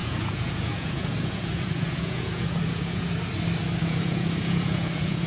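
Steady, loud rumble and hiss with a low hum underneath and no distinct events.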